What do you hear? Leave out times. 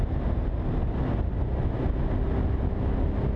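BMW R45's air-cooled flat-twin engine pulling away and accelerating through the gears.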